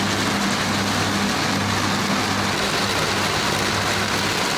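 Heavy rain falling on a sailing boat's deck and cabin windows, heard from inside the cabin as a steady, even hiss. A steady low hum runs underneath.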